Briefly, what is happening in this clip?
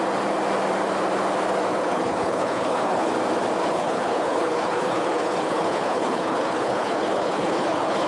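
Ship's engine room machinery running: a loud, steady din with a faint hum underneath, unchanged throughout.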